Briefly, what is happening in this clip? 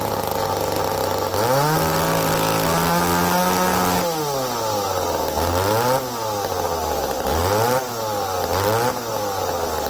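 McCulloch Pro Mac 1010 two-stroke chainsaw running just after starting, blipped up and back down over and over.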